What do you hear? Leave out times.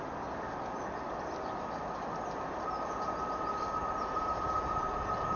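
A diesel locomotive hauling passenger coaches approaches, its steady noise growing louder.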